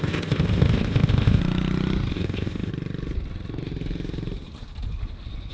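A 110cc pit bike's single-cylinder four-stroke engine running steadily as the bike rides away. Its note changes about two seconds in, and the engine fades out about four and a half seconds in.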